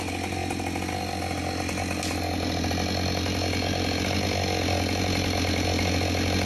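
Chainsaw engine idling steadily, getting gradually a little louder.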